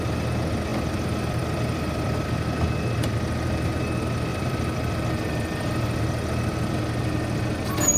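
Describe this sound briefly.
Mack LR garbage truck idling at the curb.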